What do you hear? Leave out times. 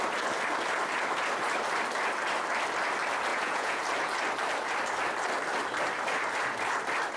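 Audience applauding.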